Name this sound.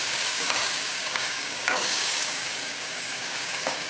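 stirring pot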